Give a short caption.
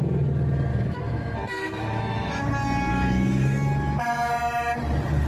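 Semi trucks in a convoy sound their air horns in several long, separate blasts over the steady rumble of their diesel engines as they drive past.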